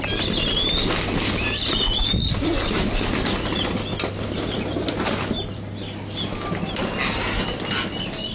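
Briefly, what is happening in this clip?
Lovebirds flapping their wings and chirping.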